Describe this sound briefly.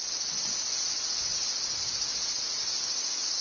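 A dense chorus of cicadas singing as one steady, unbroken high-pitched drone.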